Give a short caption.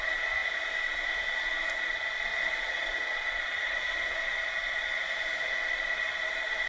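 Steady underwater hiss heard through a submerged camera, with a faint steady high whine over it.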